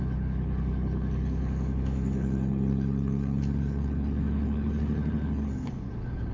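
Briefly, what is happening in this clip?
Caterpillar diesel of a Kenworth W900L semi truck pulling away and accelerating up through the gears, heard from inside the cab. Its engine note climbs and falls back with each of several upshifts, and a high turbo whistle rises with each pull and drops at each shift.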